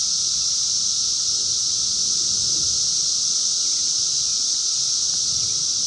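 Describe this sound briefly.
Chorus of Brood X 17-year periodical cicadas (Magicicada): a loud, steady, high-pitched drone that never lets up, with a fainter lower steady tone beneath it.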